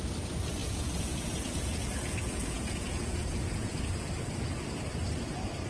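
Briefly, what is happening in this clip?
Steady outdoor street ambience.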